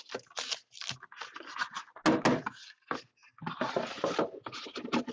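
Cardboard trading-card box and foil-wrapped card packs being handled: scraping and rustling, with two sharp knocks in quick succession a little under two and a half seconds in.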